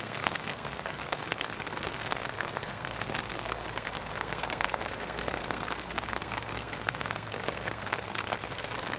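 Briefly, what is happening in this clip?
Steady rain falling on open umbrellas and wet grass.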